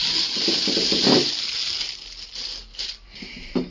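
Clear plastic bag crinkling as it is pulled off a camping kettle, loudest in the first two seconds, then softer rustling.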